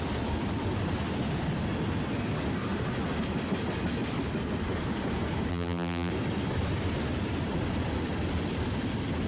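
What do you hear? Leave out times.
A freight train's tank cars rolling past at close range.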